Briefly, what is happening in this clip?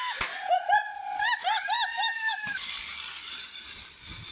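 A battery-operated toy train running steadily along its plastic track.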